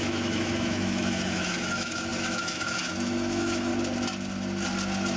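Motor-driven chopper-grinder machine running and shredding leafy branches as they are fed into its hopper, a steady machine hum over a dense chopping rattle. Its running note shifts down and up a couple of times as the branches load the blades.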